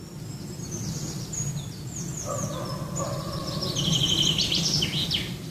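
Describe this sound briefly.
Small songbirds singing among trees.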